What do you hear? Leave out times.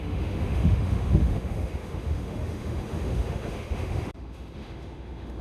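Street ambience: a steady low rumble of traffic and wind on the microphone.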